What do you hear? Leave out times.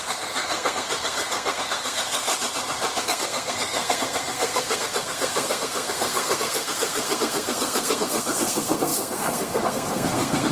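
LNER A3 steam locomotive No. 60103 "Flying Scotsman" hauling a passenger train past at speed.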